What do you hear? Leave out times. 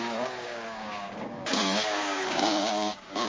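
Dirt bike engine revving as the bike accelerates, its pitch climbing and dropping back again and again as the rider goes up through the gears.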